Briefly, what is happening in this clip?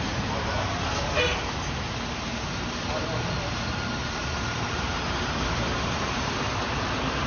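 Steady road-traffic and vehicle-engine noise with a low rumble.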